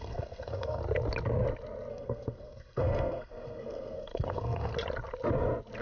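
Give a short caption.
Muffled underwater sound picked up by an action camera in its waterproof housing: a steady murky wash of water noise broken by irregular knocks and clicks against the housing.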